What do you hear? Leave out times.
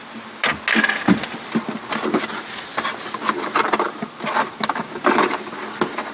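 Irregular light clicks, taps and rustles of a hand handling the cardboard-and-tube drive mechanism of a model minigun.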